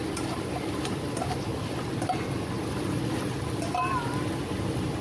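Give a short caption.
Broth bubbling at a simmer in a pot while chopped napa cabbage is scraped into it from a stainless steel bowl with a spatula, with a few light clinks of the spatula against the metal bowl.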